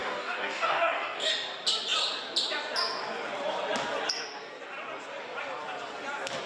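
Basketball bouncing on a hardwood gym floor, several sharp knocks in the first half, with a couple of short high sneaker squeaks and voices chattering in an echoing gym.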